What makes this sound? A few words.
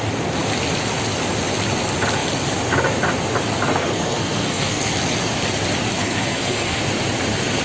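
fountain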